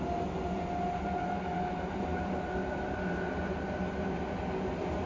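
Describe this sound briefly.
Tokyo Metro 08 series electric train accelerating, heard at the gangway between cars: the inverter-driven traction motors give several whining tones that rise steadily in pitch over the steady rumble of wheels on rail, growing louder as the train gathers speed.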